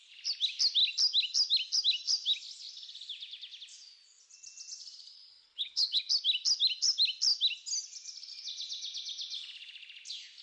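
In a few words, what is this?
bird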